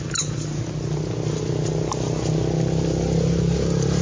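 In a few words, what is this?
vehicle engine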